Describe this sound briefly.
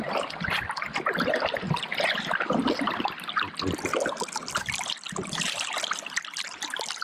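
Water trickling and splashing close to a kayak, a continuous run of small drips and splashes.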